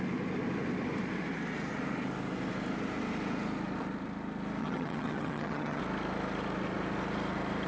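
John Deere LT155 lawn tractor's single-cylinder Kohler Command 15 hp engine running steadily.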